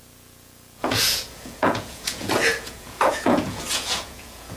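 About a second of dead silence, then a scattered run of about seven sharp knocks and thuds over some four seconds, with rustling between them.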